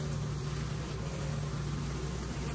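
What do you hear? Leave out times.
Commercial pressure washer running steadily, its engine humming under the hiss of a rotary surface cleaner spraying water onto a concrete driveway.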